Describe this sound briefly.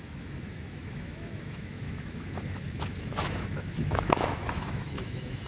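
Cricket net practice.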